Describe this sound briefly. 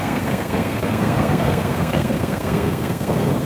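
Street noise: steady traffic with faint, indistinct voices in the background.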